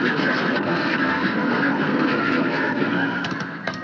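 Audience laughter: a sustained wave of laughing that eases a little near the end.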